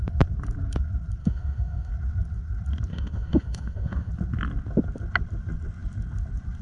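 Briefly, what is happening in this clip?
Underwater sound picked up by a diving camera: a steady low water rumble with frequent sharp clicks and knocks.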